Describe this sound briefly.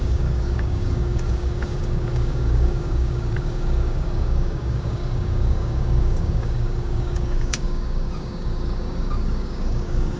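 Truck's diesel engine running at low revs as a steady low rumble.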